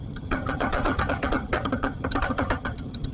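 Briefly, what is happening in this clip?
Car engine running steadily while its tyre rolls onto and crushes something brittle.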